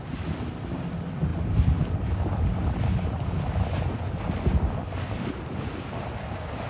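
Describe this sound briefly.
Wind noise buffeting the microphone over the splash and wash of choppy water around a small two-person sailing dinghy's hull.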